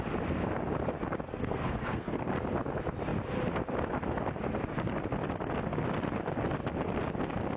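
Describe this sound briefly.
Steady engine and road noise of a moving vehicle, heard from on board as it drives along a street.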